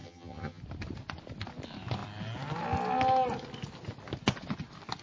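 A Hereford cow lets out one drawn-out moo about one and a half seconds in, rising and then falling in pitch. Hooves clatter on rocky ground throughout.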